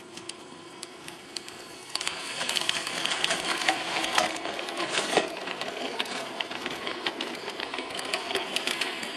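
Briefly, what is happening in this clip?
LGB garden-scale model train running past close by. Its wheels click rapidly over the track joints over the whir of its motor and gears.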